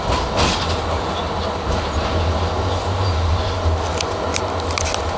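Running noise of a tram heard from inside, near the driver's cab: a steady low rumble of motors and wheels on the rails. About three and a half seconds in come a few sharp clicks in quick succession.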